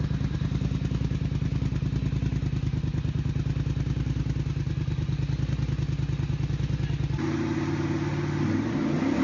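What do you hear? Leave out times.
Polaris Sportsman XP ATV engine breathing through a Barker's slip-on exhaust: idling steadily.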